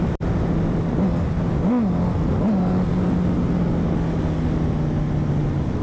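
Honda CBR650F's inline-four engine cruising at a steady speed, a steady drone with a few small rises and falls in pitch around two seconds in, under heavy wind and road rush. The sound cuts out for an instant about half a second in.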